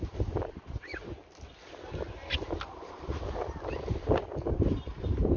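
Wind rumbling on a phone microphone, with irregular knocks and scuffs from footsteps on concrete and from handling the phone while walking.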